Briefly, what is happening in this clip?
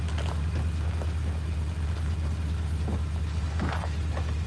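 Lexus GX 470's V8 engine running at a low, steady crawl, with a few short crunches of its tyres on loose rock.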